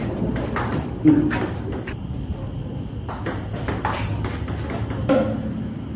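Table tennis rally: the celluloid ball clicking off the paddles and bouncing on the table, a quick back-and-forth of sharp knocks, often in close pairs.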